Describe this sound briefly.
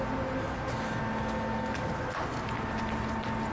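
Car sounds.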